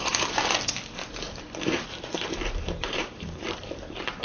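Crispy fried chicken crust crunching as it is bitten into and chewed, densest in the first second, then smaller scattered crackles.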